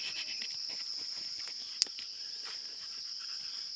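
Steady high-pitched insect chorus, with faint scattered ticks and a single sharp click about two seconds in.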